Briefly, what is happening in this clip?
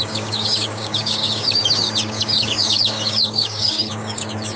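A flock of week-old baby chicks peeping nonstop, many high-pitched peeps overlapping into a continuous chatter, over a steady low hum.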